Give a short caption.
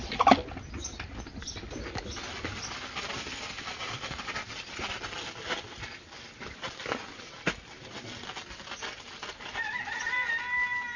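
Goat bleating.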